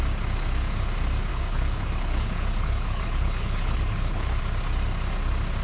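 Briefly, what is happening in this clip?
Loaded dump truck's diesel engine running steadily at low speed, a low rumble with an even pulsing, while the bed is hoisted to chain-spread slag.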